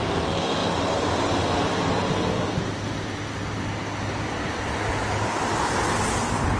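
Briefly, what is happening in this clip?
Road traffic: vehicles passing one after another, each swelling and fading over a steady background hum.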